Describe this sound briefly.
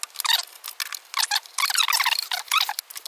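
Small screwdrivers clicking, scraping and squeaking against screws and the metal side panel of a Sony DSR-370 DVCAM camcorder as the panel is unscrewed.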